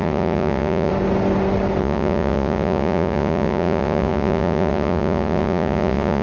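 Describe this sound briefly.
Vehicle engine and road noise while driving at a steady speed on a dirt road: a constant hum held at one pitch, with tyre and wind noise underneath.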